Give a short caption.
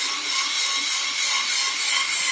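Electric drill spinning a polishing pad loaded with compound across a glossy plastic netbook lid.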